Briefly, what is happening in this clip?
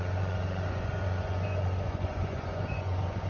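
Kubota DC-70 combine harvester's diesel engine running steadily at working speed.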